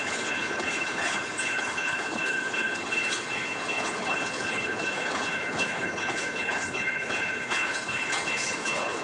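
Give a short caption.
Double-stack intermodal container train rolling steadily past at close range, steel wheels clacking over the rail joints, with steady high-pitched tones held throughout.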